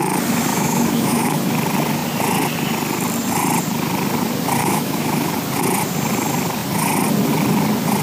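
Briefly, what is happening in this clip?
Domestic cat purring steadily and faintly.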